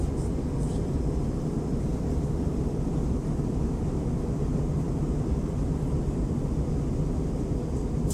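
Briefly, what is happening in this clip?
Airliner cabin noise in flight: a steady low roar of engines and airflow, with a few faint clicks.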